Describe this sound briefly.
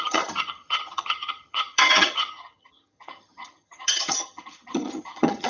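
Metal cooking pots and utensils clattering, scraping and knocking together in irregular bursts, some knocks ringing briefly.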